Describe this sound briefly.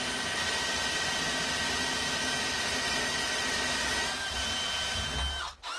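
DeWalt DCD999 cordless drill's brushless motor spinning up and boring a 30 mm Forstner bit into wood. Its whine holds one steady pitch under the cutting noise, without bogging down.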